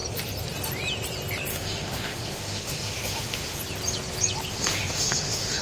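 Wild birds calling, with many quick high chirps and a few arched, gliding whistled notes.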